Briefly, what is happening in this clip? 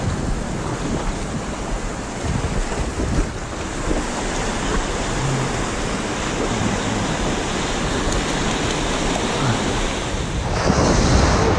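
Sea surf washing and breaking around a wading angler's legs, rising and falling as waves roll through, with wind buffeting the microphone.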